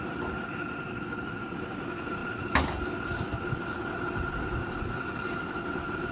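Home-built propane forge running: a steady burner roar with a constant whine from its home-made blower. A single sharp knock sounds about two and a half seconds in.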